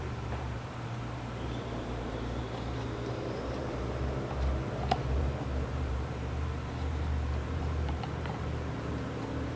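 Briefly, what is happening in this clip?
Steady low background hum with faint handling rustle and an occasional light click.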